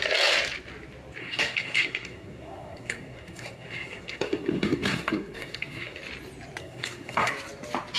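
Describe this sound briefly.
Dry kibble rattling and rustling in a plastic gravity pet feeder, in several noisy bursts with many scattered clicks.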